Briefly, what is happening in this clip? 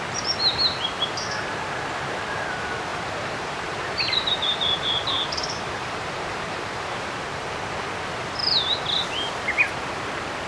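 Blue-and-white flycatcher singing.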